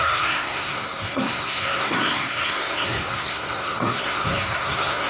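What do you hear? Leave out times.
Moong dal cooking in a metal pot with a steady sizzle.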